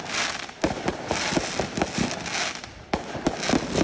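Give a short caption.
Fireworks display.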